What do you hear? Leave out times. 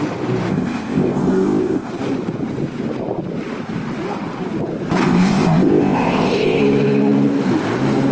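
Sea-Doo Spark jet ski's three-cylinder Rotax 900 ACE engine revving up and down through hard powerslide turns, over the rush of the jet and its spray. The pitch rises and falls again and again.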